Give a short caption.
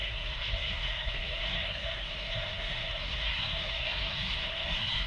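Airflow rushing over the camera microphone in paraglider flight, a steady rumble and hiss, with a thin steady tone wavering slightly in pitch throughout.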